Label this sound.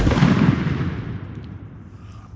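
shotgun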